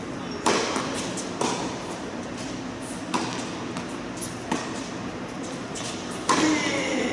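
Tennis ball struck by a racket and bouncing on an indoor hard court, a sharp pop every one to two seconds, echoing in the hall over a steady background hiss; the sound cuts off suddenly near the end.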